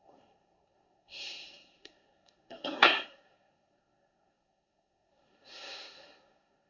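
Strands of small black glass beads being handled and laid down on a felt-lined tray: a few soft rustles and small clicks, the loudest a short clatter about two and a half seconds in.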